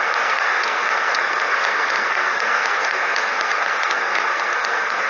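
Audience applauding steadily, with single sharp claps standing out from the dense clapping.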